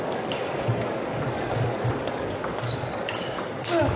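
Table tennis rally: the celluloid-type plastic ball clicking sharply against the bats and the table many times, with a louder hit right at the end, over steady hall background noise.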